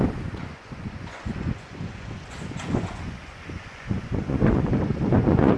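Gusty wind buffeting the microphone in an uneven low rumble. It eases about a second in and builds again near the end.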